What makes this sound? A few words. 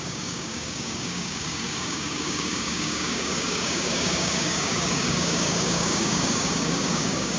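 background noise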